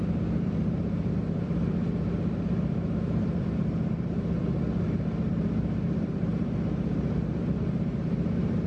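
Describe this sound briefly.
De Havilland Beaver floatplane's piston engine and propeller in level cruise, heard inside the cabin as a loud, steady drone with a strong even hum that holds the same pitch throughout.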